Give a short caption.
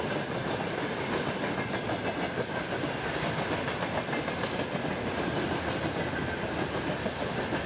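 A train rolling past close by, with a steady loud rumble and wheels clattering over the rail joints.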